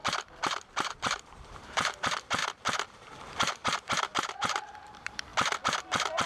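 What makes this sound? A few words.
airsoft gun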